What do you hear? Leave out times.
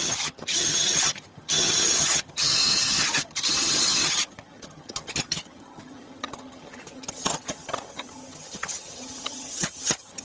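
Cordless drill drilling through aluminium sheet into the steel frame in about six short bursts, each with a motor whine, with light clicks and handling noise between them.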